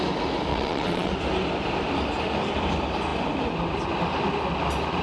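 Radio-controlled scale Volvo FH truck's engine sound, a steady, loud diesel rumble as the truck drives slowly.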